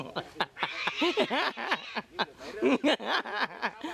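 People laughing, in quick repeated ha-ha syllables with some excited voices mixed in.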